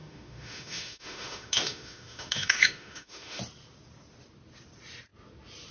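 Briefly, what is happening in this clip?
Metal spoon knocking and scraping against a stainless steel mixing bowl as seasonings are spooned in: about half a dozen separate clinks and short scrapes with pauses between.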